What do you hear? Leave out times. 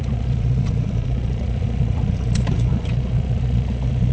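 Small boat's outboard motor running steadily at low revs: an even low hum.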